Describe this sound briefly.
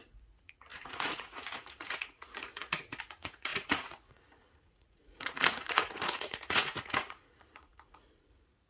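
A small dog chewing and tugging at a crinkly plastic snack pouch.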